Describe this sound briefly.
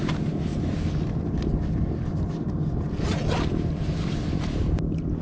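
Wind buffeting the microphone on a kayak at sea, with water lapping at the hull and scattered light clicks and knocks.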